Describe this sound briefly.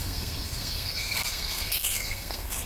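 Outdoor ambience dominated by a steady low rumble of wind on the microphone.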